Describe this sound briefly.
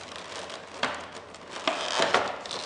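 Plastic packaging being handled: a bag crinkling and a clear plastic blister tray rustling and clicking, in irregular bursts with sharp taps and snaps.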